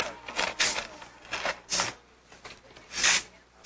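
Shovels scraping and digging into loose sand, a run of about five short scrapes, the loudest a little after three seconds in.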